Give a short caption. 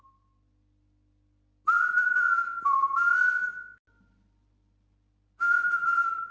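A whistled tune.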